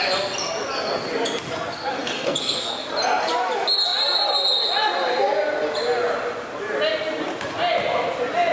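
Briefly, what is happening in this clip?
Basketball being dribbled on a hardwood gym floor during live play, with players' voices echoing in the large hall and a couple of brief high-pitched squeaks.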